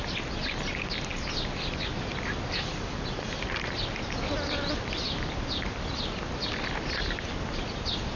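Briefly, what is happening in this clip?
Cats eating wet food from a plastic tray close by.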